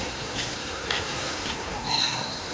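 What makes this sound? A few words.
animal chirps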